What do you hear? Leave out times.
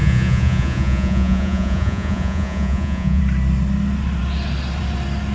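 Komatsu PC160LC hydraulic excavator's diesel engine running steadily under load as the arm raises and swings a loaded bucket.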